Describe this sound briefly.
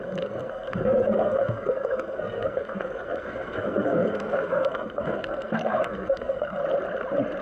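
Water gurgling and sloshing, heard muffled through a camera held underwater, with irregular bubbling and splashing from snorkelers kicking their fins near the surface over a steady hum.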